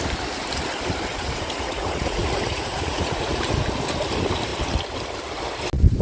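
Fast-flowing river rushing over stones, a steady rush of water. About six seconds in it cuts off abruptly to gusting wind rumbling on the microphone.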